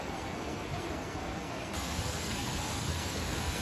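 A steady rushing noise with no distinct events, of the kind made by flowing water or wind.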